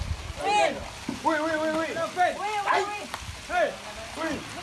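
Several people's voices chanting and cheering in short, repeated calls, one after another.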